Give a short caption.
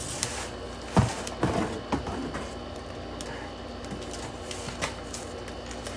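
Unboxing handling noise: plastic packaging crinkling and cardboard rustling as a gumball machine is taken out of its box, with scattered knocks and clicks.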